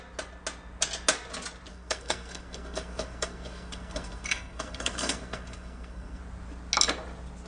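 Irregular metal clicks and small clatters from a screwdriver working the two front screws and handling the sheet-metal mount of a vending machine's shelf-drop vend motor. A louder clack comes about seven seconds in, and a steady low hum runs underneath.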